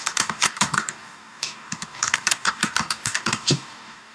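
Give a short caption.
Typing on a computer keyboard.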